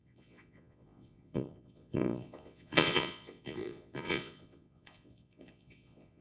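A handful of short clatters and rustles, about five in quick succession over a few seconds, the loudest about halfway through: food containers and utensils being handled while eating.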